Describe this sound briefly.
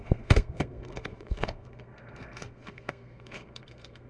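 Coupon being pulled off a product package and the package handled: scattered crackles, rustles and light knocks.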